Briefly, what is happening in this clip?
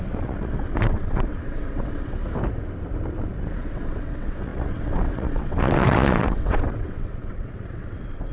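KTM motorcycle engine running while riding over a rough dirt track.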